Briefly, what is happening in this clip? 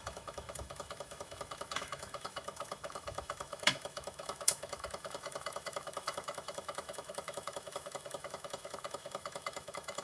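Wilesco D15 toy steam engine running steadily, with a fast, even chuffing beat, driving a toy Ferris wheel.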